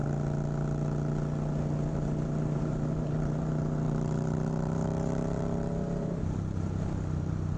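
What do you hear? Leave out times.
Motorcycle engine and exhaust at a steady cruise, heard from the rider's seat over wind noise.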